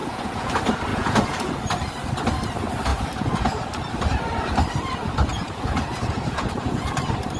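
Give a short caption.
Narrow-gauge railway carriage running along the track: a steady rumble and rattle with many irregular clicks and knocks from the wheels and running gear.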